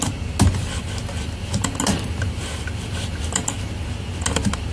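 Computer keyboard keys and mouse buttons clicking while shortcut keys are pressed to extrude and move vertices: scattered single and paired clicks at irregular intervals.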